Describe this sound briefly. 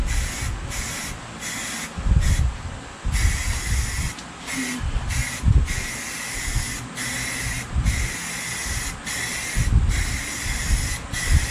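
Aerosol spray paint can spraying white paint in many short bursts: a hiss with a faint whistle that starts and stops again and again. Low bumps and rumbles sound underneath.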